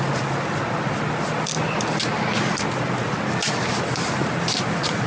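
A few faint, scattered clicks and rustles from a hooded jacket being handled and pulled open, over a low steady hum.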